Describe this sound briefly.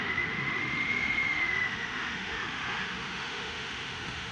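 Boeing 767 airliner's twin jet engines on landing approach: a high whine that wavers and grows louder as the aircraft nears.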